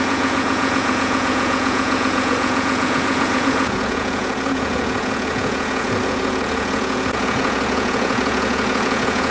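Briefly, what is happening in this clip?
An engine running steadily at idle with an even hum.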